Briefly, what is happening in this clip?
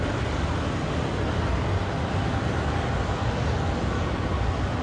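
Steady rumble of road traffic, with no single event standing out.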